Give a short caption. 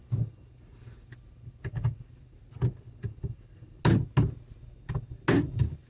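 Sharp plastic clicks and snaps as a plastic pry tool works along the seam of a Lenovo ThinkPad T14 Gen 4's bottom cover, releasing its clips.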